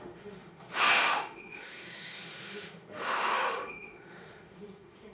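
Heavy breathing of an athlete hanging on a pull-up bar during a long timed set: two loud, forceful breaths, about a second and a half and about three and a half seconds in, with a softer breath between them.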